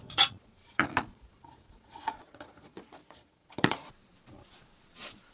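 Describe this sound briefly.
Woodworking.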